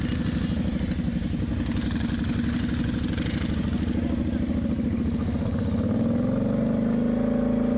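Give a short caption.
Sport quad's engine heard from on board while riding offroad.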